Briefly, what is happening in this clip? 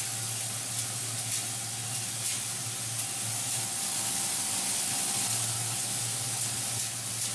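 Dry coffee huller running steadily, its small engine giving a constant low drone, with a dense hiss and pattering of hulled green coffee beans and husk falling out of the discharge chute into a plastic bucket.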